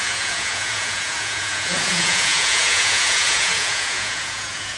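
Hair dryer blowing hard with a steady rushing hiss over a low motor hum. Near the end it is switched off and winds down, its pitch falling as it fades.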